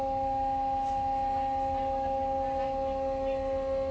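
Rescue boat davit machinery giving a steady, unchanging whine with several overtones while the boat is lowered, over a low rumble.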